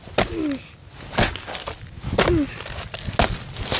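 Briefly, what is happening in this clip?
Sneakers stepping on thin ice and breaking it.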